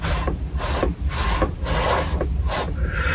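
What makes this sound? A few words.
blowing through straw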